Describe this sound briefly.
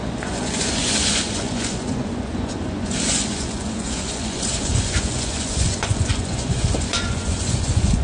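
Dry palm fronds rustling and crackling as they are pulled and knocked down with a long pole, over a steady hiss, with two louder bursts of rustling and a few sharp clicks later on.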